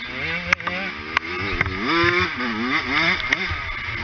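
Dirt bike engine being ridden hard on a rough trail, its pitch rising and falling again and again as the throttle is worked. A few sharp knocks sound over it.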